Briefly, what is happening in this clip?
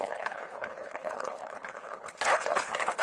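Plastic ball rolling around the circular plastic track of a cat scratcher toy as a cat bats at it.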